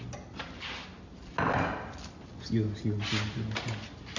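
A glass baking dish being pulled from the oven and handled, with one sharp knock about one and a half seconds in, the loudest sound, and a lighter click near the end.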